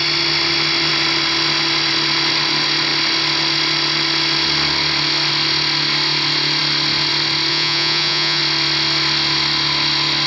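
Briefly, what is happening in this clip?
Onboard sound of an Align T-Rex 600 Pro radio-controlled helicopter in flight: its motor, gears and rotor making a steady whine that holds its pitch throughout.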